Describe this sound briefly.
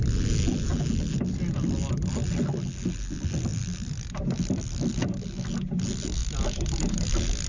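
Wind buffeting the microphone aboard a small aluminium fishing boat on choppy water: a loud, uneven low rumble that runs on with brief lulls.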